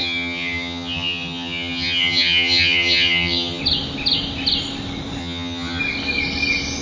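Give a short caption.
Wild songbirds singing.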